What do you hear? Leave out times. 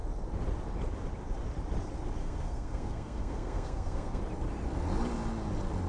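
Wind rushing over the microphone of a moving motorcycle, with its engine running underneath.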